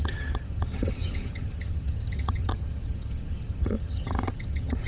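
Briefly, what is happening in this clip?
A few faint, scattered mouse clicks, typing letters one at a time on an on-screen iPad keyboard, over a steady low hum.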